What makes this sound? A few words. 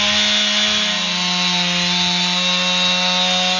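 chainsaw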